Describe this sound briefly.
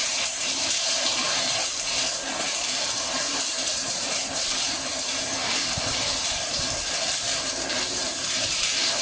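Shielded metal arc (stick) welding: the electrode's arc giving a steady crackling hiss as a bead is run on flat steel plate.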